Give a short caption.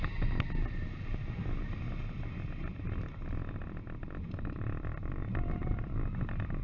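Expedition Everest steel roller coaster train rolling along its track: a steady rumble of the wheels on the rails.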